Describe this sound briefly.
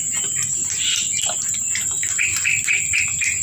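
Birds chirping and trilling in stretches over a steady high-pitched whine, with several short, sharp noises.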